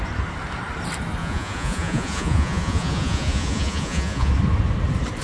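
Road traffic rumbling past, a low noisy rumble that swells about one and a half seconds in and eases slightly near the end.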